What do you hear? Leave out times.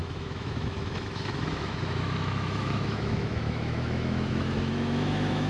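Motorcycle engine running under way, with wind noise.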